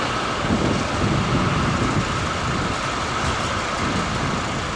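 V100 diesel locomotive running light, its engine a steady low noise as it comes closer, with irregular low gusts of wind on the microphone.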